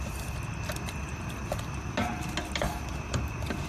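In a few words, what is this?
spatula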